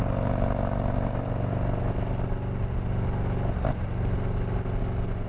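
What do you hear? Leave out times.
The Milwaukee-Eight 117 V-twin of a 2021 Harley-Davidson CVO Road Glide running steadily at cruising speed, heard from the rider's position along with road noise.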